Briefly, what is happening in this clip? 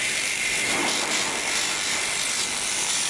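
Handheld fiber laser cleaner (SUP22C system) stripping rust off a steel square tube.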